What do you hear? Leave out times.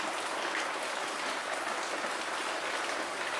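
Steady rain falling, an even hiss, with a few single drops tapping close by.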